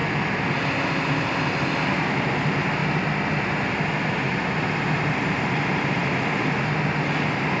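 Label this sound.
excavator engine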